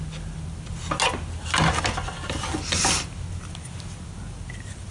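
Tin snips cutting thin embossed sheet metal: a few short, sharp snips and metal rattles spread over the first three seconds, the loudest near two seconds in.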